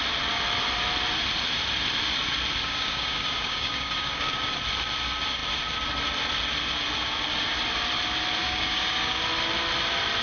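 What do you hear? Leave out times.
Racing car engine heard from an onboard camera in an open cockpit, running hard with a slowly rising note.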